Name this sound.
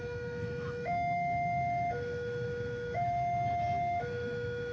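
level crossing alarm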